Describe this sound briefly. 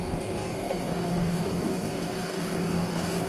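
Old Doppelmayr drag lift's station machinery running: a steady hum with several held tones from the drive and the turning bull wheel, with a few faint clicks.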